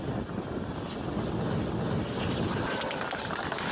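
Small turbofan engine of DRDO's unmanned flying-wing aircraft running during its takeoff run, a steady rushing jet noise. About three seconds in, a rapid series of sharp clicks joins it.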